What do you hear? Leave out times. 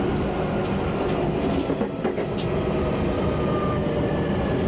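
Mitsubishi IGBT VVVF inverter and traction motors of a JR West 223 series 2000-subseries electric train, the motor whine made of several tones that fall slowly and steadily in pitch as the train slows. Under it is a steady rail rumble, with a few sharp clicks from the wheels.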